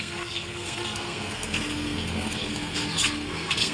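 Wok of soup steaming over an open wood fire, a steady hiss with a few sharp crackles, while birds chirp in the background near the start.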